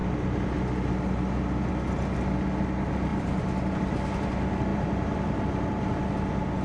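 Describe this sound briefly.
Rear-mounted diesel engine of a Volvo B10BLE single-deck bus heard from inside the passenger saloon while the bus is under way.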